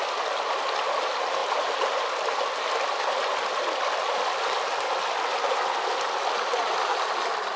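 Running water of a stream: a steady, even rush.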